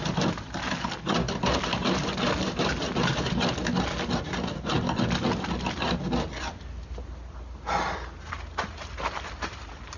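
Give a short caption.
Hand scraper rasping barnacles and marine growth off a boat's hull in quick, repeated strokes.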